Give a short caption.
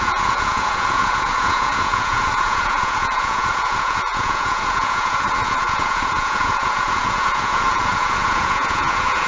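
Steady, even hiss that does not change, heard inside a stationary car.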